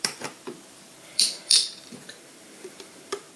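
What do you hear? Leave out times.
Hard plastic clicks and ticks from handling a small plastic bottle and unscrewing its plastic cap.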